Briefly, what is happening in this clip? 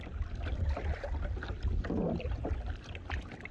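Kayak paddle strokes splashing and dripping in the water, with wind rumbling on the microphone and a few sharp knocks.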